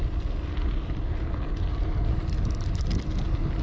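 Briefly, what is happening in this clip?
Gravel bike coasting fast downhill on a dirt trail: the Terravail Rutland 650b × 2.1 tyres crunch and crackle over loose dirt and small stones under heavy wind rumble on the camera's microphone.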